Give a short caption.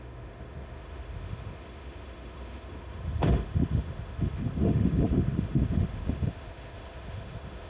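Two sharp clicks of a car's interior being handled.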